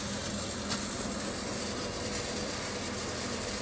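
Steady mechanical whirring of a halogen turbo oven's fan running together with the drill that drives a stirrer through roasting coffee beans, with a single light click about half a second in.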